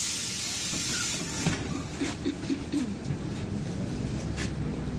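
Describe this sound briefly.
Interior of a LiAZ-5292.21 low-floor city bus.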